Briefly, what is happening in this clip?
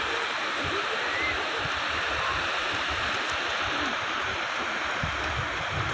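Steady hiss of sea surf washing on a beach, with an uneven low rumble underneath.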